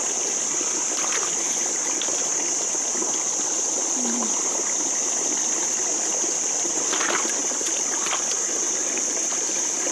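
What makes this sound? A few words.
stream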